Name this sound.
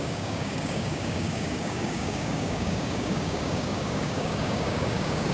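river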